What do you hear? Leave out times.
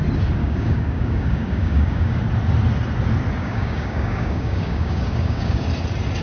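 Double-stack intermodal freight train rolling past: a steady low rumble of its steel wheels on the rails.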